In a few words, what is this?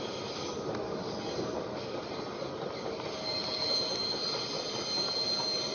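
train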